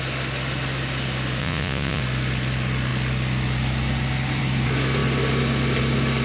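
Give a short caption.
Tractors running PTO-driven flail mowers through long grass.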